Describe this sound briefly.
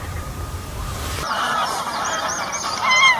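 Meadow ambience in three parts.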